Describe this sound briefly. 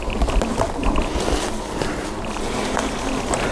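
Yadea Trooper 01 fat-tire electric bike ridden off-road.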